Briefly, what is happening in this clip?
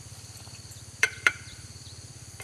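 Insects droning steadily in the background.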